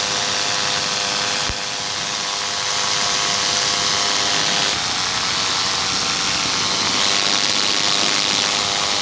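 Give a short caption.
Paramotor engine and propeller running steadily in flight, with a constant rush of air.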